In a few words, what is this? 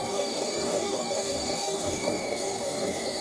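washing machine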